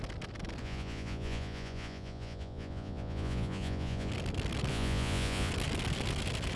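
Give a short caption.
BMW F800GS motorcycle being ridden, its parallel-twin engine running under heavy wind rush on the microphone and crackling tyre noise from the track.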